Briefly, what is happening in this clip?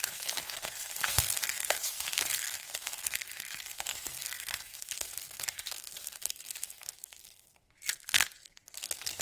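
Dry soap with starch crunching and crackling in a dense run of fine crackles.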